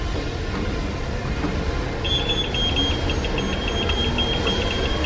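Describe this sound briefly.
Treadmill console beeping as its buttons are pressed.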